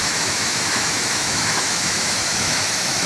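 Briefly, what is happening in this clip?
Waterfall pouring down a rock face, heard close to the falling water: a steady, even rush of water and spray.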